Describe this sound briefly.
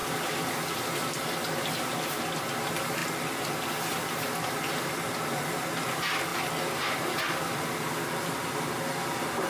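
Large stockpot of dark braising liquid at a rolling boil, a steady bubbling hiss, with liquid splashing and pouring as a perforated metal strainer basket is dipped in and lifted out, and a few sharp metal clinks.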